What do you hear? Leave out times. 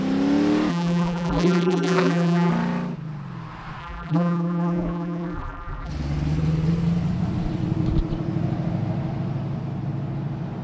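A 1968 Camaro with a Chevrolet Goodwrench crate engine, Edelbrock upgrades and a new exhaust, accelerating hard. From inside the cabin the engine climbs in repeated rising sweeps through the gear changes of its 5-speed manual.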